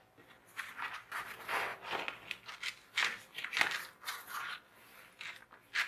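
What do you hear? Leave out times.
Old seat padding and lining being pulled and torn out of an antique stool's leather-covered seat by hand.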